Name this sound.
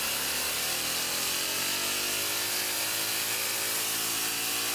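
Tesla turbine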